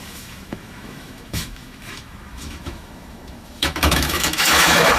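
Black plastic trash bag rustling and crinkling as loose old insulation is cleared into it. The rustle starts abruptly about four seconds in and goes on, uneven, for about a second and a half; before that there are only a few faint handling clicks.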